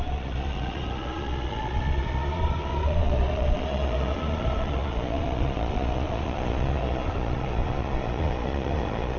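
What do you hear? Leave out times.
Anpanman-liveried Shiokaze limited express electric train pulling out and gathering speed. Its motor whine, several tones at once, climbs steadily in pitch as it accelerates, over the low running noise of the wheels and cars.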